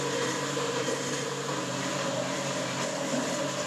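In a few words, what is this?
blender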